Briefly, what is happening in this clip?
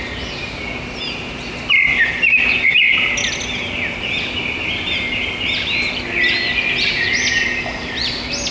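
Songbirds singing.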